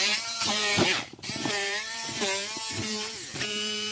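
Hand-held immersion blender chopping cut apple pieces in a plastic bucket, its motor whine repeatedly sagging and recovering in pitch as the blade meets the apple chunks, with a brief drop about a second in.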